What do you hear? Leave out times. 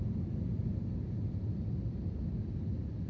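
Steady roar of an aircraft in flight heard from inside the cabin: engine and airflow noise, deep and even throughout.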